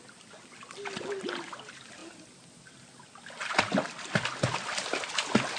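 Pool water splashing as a child kicks her legs while swimming on an inflatable float, a quick uneven run of splashes starting a little past halfway.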